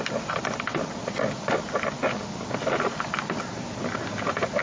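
Small, irregular plastic clicks and taps as a switch blank is pressed and worked by hand into a plastic dash switch panel.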